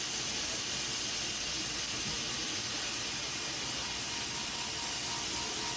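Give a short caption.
CNC milling machine spindle running with an end mill cutting linen phenolic.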